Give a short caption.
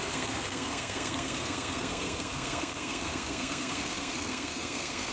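Mirano PS-150BIT 400-watt automatic water pump running steadily under load, a steady hum beneath the rush of water gushing from two fully opened taps onto a concrete floor.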